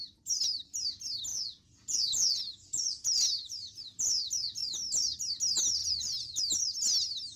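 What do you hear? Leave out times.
A crowd of caged white-eyes chirping and singing together: a dense, continuous chorus of rapid, high-pitched twittering phrases with hardly a pause.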